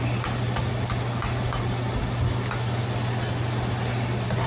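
Metal ladle clinking against a stainless steel pan as tiger prawns are pushed around in it: a run of sharp clinks, about three a second, in the first two seconds, then a few softer ones. A steady low hum runs underneath.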